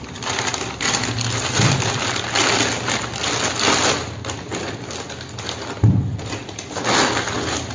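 Plastic courier mailer bag rustling and crinkling in bursts as it is pulled open and a boxed phone is drawn out of it, with one dull thump about two-thirds of the way through.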